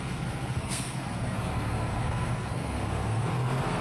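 Steady hiss of heavy rain falling on the street, with a truck's engine approaching below and growing louder toward the end as it draws near.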